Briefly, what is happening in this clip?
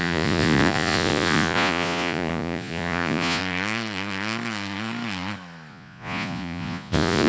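Triumph motocross bike engine revving hard and falling back over and over as the rider accelerates through the sand and shifts gears, the pitch climbing and dropping repeatedly.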